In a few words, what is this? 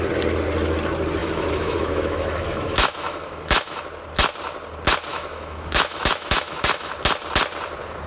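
pistol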